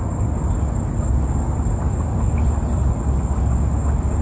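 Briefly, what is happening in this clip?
Crickets trilling in one continuous, steady, high-pitched tone over a low background rumble.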